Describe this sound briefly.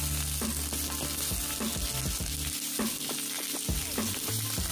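Salmon fillets and eggplant slices sizzling steadily in a hot ridged grill pan.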